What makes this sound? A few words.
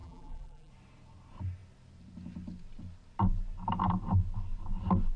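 boat hull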